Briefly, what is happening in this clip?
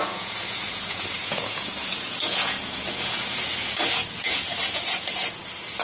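Malabar spinach stalks frying in spice paste in a metal kadai: a steady sizzle with frequent sharp scrapes and taps of a spatula stirring against the pan.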